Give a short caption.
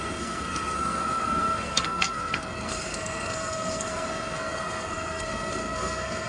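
Garbage truck engine running steadily with a constant whine, while a long steel bar scrapes and knocks against the truck's metal body as stuck debris is pried out.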